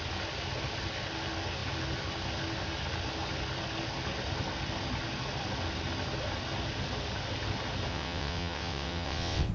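A steady, even rushing noise with no changes in level, which cuts off abruptly about nine and a half seconds in.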